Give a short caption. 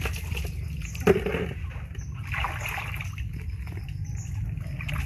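Water splashing and sloshing in a plastic basin as a baby macaque is dipped and scrubbed by hand during a bath.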